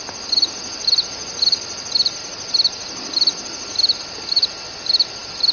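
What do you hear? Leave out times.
Evening insect chorus: a steady high trill.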